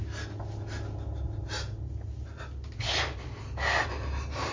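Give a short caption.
A young man's heavy, frightened breathing: quick, uneven gasps and pants.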